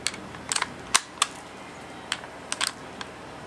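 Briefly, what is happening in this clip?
Sharp metallic clicks and clatter in irregular clusters as brass shell casings are pushed one by one into the open action and internal magazine of a Marushin K98 gas airsoft rifle.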